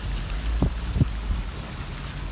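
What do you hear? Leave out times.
A car driving on a flooded, rain-soaked road in heavy rain, heard from inside the car: a steady hiss of rain and tyres on water over the low rumble of the car.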